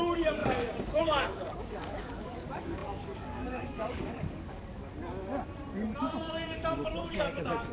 The ambience from the Dappermarkt - supposedly one of the most intercultural markets of Amsterdam. City's residents of Surinamese, Antillian, Turkish, and Moroccan origin learned how to mimick the real Dutch business calls of the fruit and fish sellers: Ja, ja, kom op, echte holandse ardbeien.. lekker hoor..